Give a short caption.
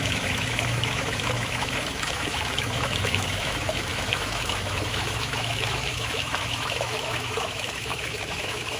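Water spilling in a thin sheet from a slot along a capped PVC pipe and splashing into a fish pond: a steady trickle and splash from a homemade pump-fed waterfall aerator.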